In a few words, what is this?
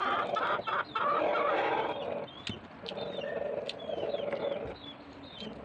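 chicken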